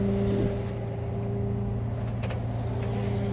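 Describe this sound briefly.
Tow truck engine idling with a steady, even hum. A few light clicks from the nylon wheel strap and its hardware being handled.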